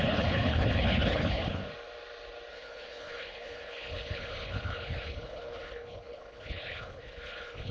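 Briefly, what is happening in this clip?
EC135-type helicopter running on the pad with its rotor turning: a steady turbine whine under rotor noise.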